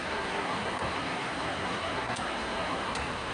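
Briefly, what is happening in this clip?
Steady hiss of fuel being pushed by the car's electric fuel pump through a hose into a plastic bottle.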